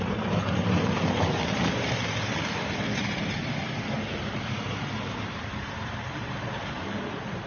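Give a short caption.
American Flyer S-gauge model train running along the track.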